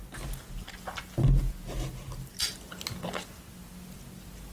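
A drinking straw pushed into a small carton of apple juice, with one sharp thump about one and a half seconds in, then faint sipping through the straw, close to the microphone.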